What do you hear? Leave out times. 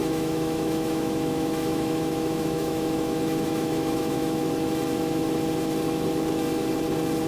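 Robinson R44 helicopter heard from inside the cabin: a steady drone of engine and rotors, several constant pitches over a hiss, unchanging throughout.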